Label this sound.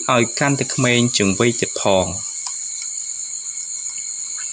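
speech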